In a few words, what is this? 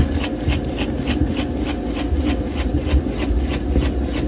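turntable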